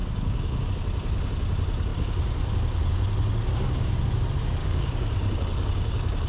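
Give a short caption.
Adventure motorcycle engine idling with a few clicks and knocks.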